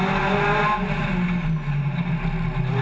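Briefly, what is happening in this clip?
Race-prepared hot hatchback's engine heard from inside the cabin on a fast warm-up lap, its note rising and falling over and over as the driver accelerates and lifts through the corners, over a steady haze of road and wind noise.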